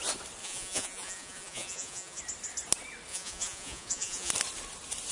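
Footsteps and rustling through dry undergrowth, with scattered small clicks and two sharp twig-like cracks, about two and a half seconds in and near the end.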